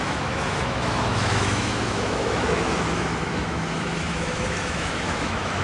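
Slow, dense road traffic: truck and car engines idling and creeping along in a steady low hum, a few engine notes shifting as vehicles move off. A single sharp click comes at the very start.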